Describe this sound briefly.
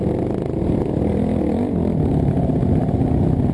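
Off-road motorcycle (dirt bike) engine running hard, its pitch rising and falling again and again as the throttle opens and closes.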